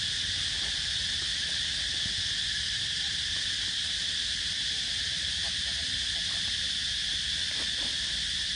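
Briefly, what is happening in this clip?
Steady, high-pitched insect chorus that holds at the same level throughout, with no breaks.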